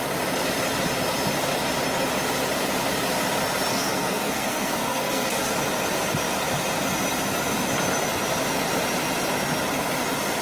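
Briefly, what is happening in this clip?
Semi-truck idling.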